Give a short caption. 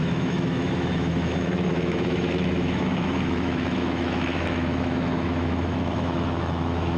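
Boeing CH-47 Chinook tandem-rotor helicopters running loudly.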